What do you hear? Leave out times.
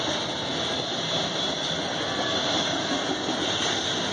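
Double-stack intermodal freight cars rolling steadily past, a continuous noise of steel wheels running on the rails.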